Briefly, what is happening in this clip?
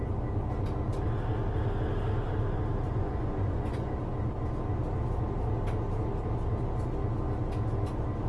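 A diesel freight locomotive's cab while running at speed: a steady engine and running rumble, with scattered sharp clicks over it.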